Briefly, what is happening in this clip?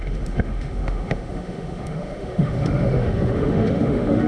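Scuba regulator heard underwater.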